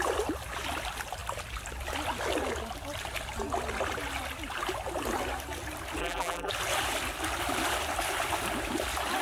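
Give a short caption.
Shallow stream water splashing irregularly around the legs of several people wading through it, over the steady wash of the stream.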